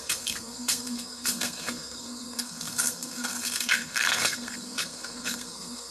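Irregular sharp knocks of a machete blade striking a hand-held piece of bamboo. About four seconds in comes a longer scraping rustle.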